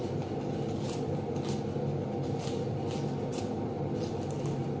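Dry papery skins of red onions crackling and rustling as they are peeled by gloved hands, in short rustles about once a second, over a steady low hum.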